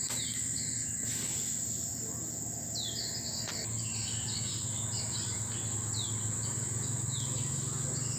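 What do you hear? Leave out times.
Steady high-pitched insect drone.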